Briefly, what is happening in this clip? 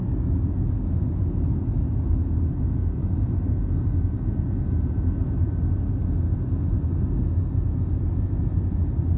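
Airbus A321's jet engines spooling up, heard from inside the cabin.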